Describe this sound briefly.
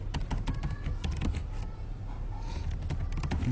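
Typing on a computer keyboard.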